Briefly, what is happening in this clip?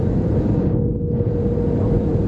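Steady cabin noise of an Airbus A321 in flight: the constant drone of its jet engines and rushing air.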